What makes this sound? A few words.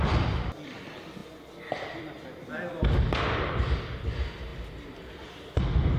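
barbell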